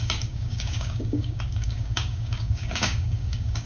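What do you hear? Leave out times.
Scattered crinkles and light clicks as Bengal kittens play with a shiny plastic gift bow and crunch dry kibble on a tile floor, over a steady low hum.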